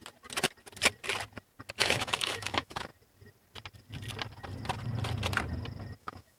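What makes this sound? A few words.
handling noise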